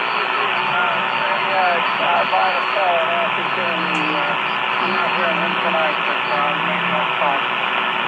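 Hallicrafters shortwave receiver playing band static through its loudspeaker: a steady hiss, cut off above the speech range, with a faint voice from a distant amateur radio station coming through it for most of the time.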